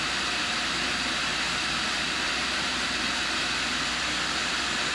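Steady hiss of a shop vacuum hooked up to a tool and cutter grinder, running along with the grinder's spinning wheel, even and unbroken.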